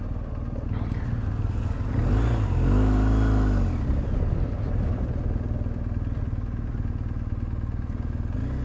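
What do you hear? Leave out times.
Motorcycle engines ticking over steadily.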